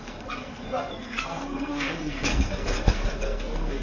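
Low, indistinct voices of a group talking as they walk, with a couple of sharp knocks about three seconds in.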